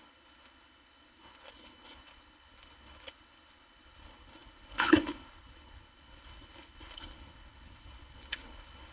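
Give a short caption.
A wooden longbow of about 45 to 48 pounds being shot at a target 6 meters away. Each shot is a single sharp crack.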